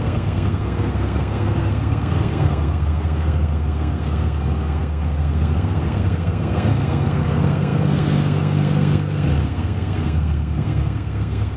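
Volvo B7RLE bus's six-cylinder diesel engine running under way, heard from inside the passenger saloon, its low drone shifting in pitch a few times, over road and body rumble.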